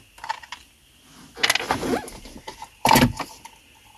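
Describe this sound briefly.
A hand nut driver turning out the small 7 mm bolts that hold a plastic dash storage pocket, with scattered clicks, small rattles and scrapes of the tool, bolts and plastic trim.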